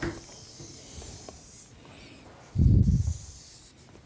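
Marker pen drawing on a foam pin board, faint light scratching for the first two seconds or so. About three seconds in, a brief, louder low thump of handling.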